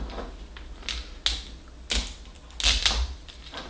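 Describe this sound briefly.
Crinkling and tearing of plastic wrapping peeled off an L.O.L. Surprise ball, with many sharp clicks and taps of plastic.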